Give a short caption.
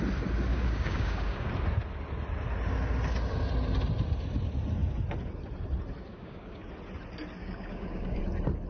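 A heavy truck's diesel engine labours unevenly as the truck churns through deep mud, with wind on the microphone.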